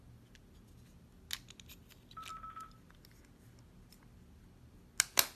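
Plastic case of a Chevrolet Malibu smart key fob being handled and snapped back together: scattered small clicks, a brief high beep about halfway through, then two sharp clicks near the end, the loudest sounds here.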